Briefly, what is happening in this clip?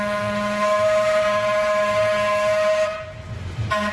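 Horn of Pacific Electric electric locomotive No. 1624 sounding a series of sustained blasts, ending long, long, short, long: the grade-crossing signal. Under the horn the train's wheels rumble and clatter as the coaches roll by.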